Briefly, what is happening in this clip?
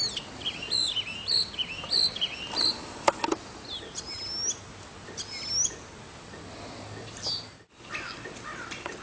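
Birds chirping and singing.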